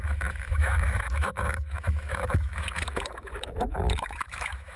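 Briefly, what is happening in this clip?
Windsurf board moving fast over choppy water: heavy wind rumble on the boom-mounted microphone, with water rushing and the board knocking irregularly against the chop.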